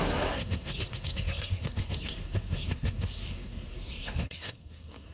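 Knife scraping the scales off a koi carp on a wooden cutting board: a rapid, irregular run of sharp clicking scrapes, with one louder click near the end.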